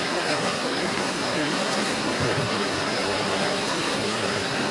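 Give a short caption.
Rotational moulding rig for a plastic water tank: a steady rushing noise from the gas burner flames under the turning steel mould, with the rumble of the rotating frame.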